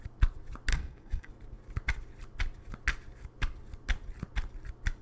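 A tarot deck being shuffled by hand: an irregular run of sharp card slaps and flicks, several a second, thinning out near the end.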